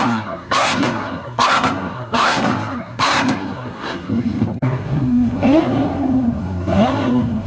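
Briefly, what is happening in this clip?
Lamborghini Aventador V12 revved over and over with quick throttle blips.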